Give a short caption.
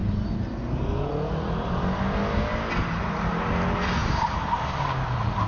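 Subaru Forester's engine pulling hard as the car is driven around a skidpan cone course.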